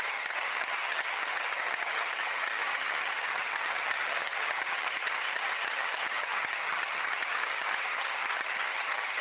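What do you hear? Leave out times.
Audience applauding, dense and steady.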